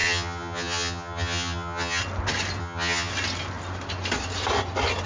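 Long-handled shovel scraping and clinking along the floor of a wood boiler's firebox, raking out ash and coals to keep the gas vents from plugging up. The strokes come irregularly, the loudest scrape about four and a half seconds in, over a steady low hum.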